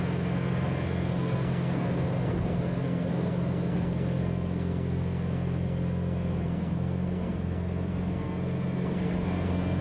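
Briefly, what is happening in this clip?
Piston engine and propeller of a low-wing light aircraft droning steadily in flight, heard inside the cockpit along with the rush of air.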